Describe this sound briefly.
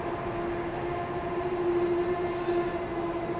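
Amtrak Acela Express train running past on the near track.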